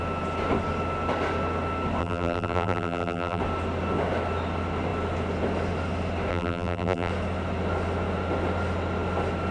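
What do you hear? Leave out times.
Running sound inside a KiHa 11 diesel railcar under way: steady wheel and rail noise over a low engine drone, with a thin whine that comes and goes.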